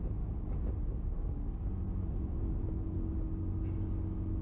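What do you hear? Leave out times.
A 2007 Honda S2000's four-cylinder engine and road rumble heard from inside the cabin while driving: a steady low drone whose engine note shifts in pitch now and then as the revs change, with a few light knocks.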